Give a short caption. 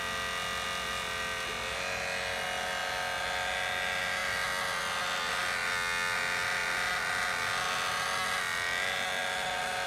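Huina RC excavator's small electric motors whining steadily as the boom, arm and bucket work the dirt, the pitch wavering a little as the movements change.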